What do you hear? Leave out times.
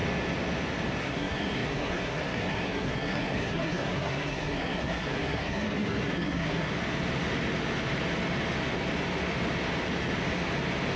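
Tour helicopter in flight, its engine and rotors running steadily, heard from inside the cabin: a constant rushing drone with a few steady whining tones.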